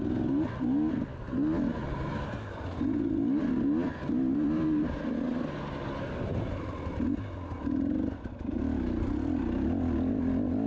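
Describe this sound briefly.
Off-road dirt bike engine revving hard and dropping back again and again as the throttle is worked through the race trail.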